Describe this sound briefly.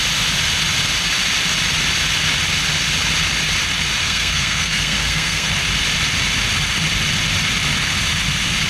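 Stearman biplane's radial engine and propeller running, with heavy wind rush over the wing-mounted microphone, through approach, touchdown and rollout on the runway.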